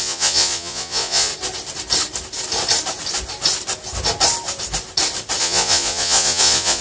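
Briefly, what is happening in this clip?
A bristle brush scrubbing oil paint onto a large stretched canvas in rapid back-and-forth strokes, making a dry, scratchy rubbing sound.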